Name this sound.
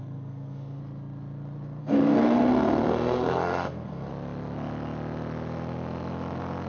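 motorcycle engine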